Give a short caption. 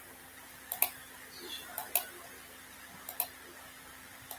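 Computer mouse button clicks, scattered irregularly and often in quick pairs, over a faint steady hum.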